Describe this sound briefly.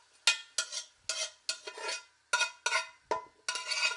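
A metal spoon scraping and knocking against a steel cooking pot and a chopping board as chopped vegetables are scraped into the pot.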